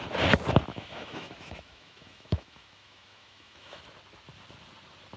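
Handling noise on the camera's microphone: rustling and scraping with a few clicks for the first couple of seconds, then a single sharp knock about two and a half seconds in, then faint room noise.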